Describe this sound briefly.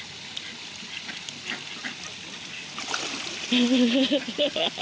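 Water splashing lightly as waterfowl feed at the pond's edge.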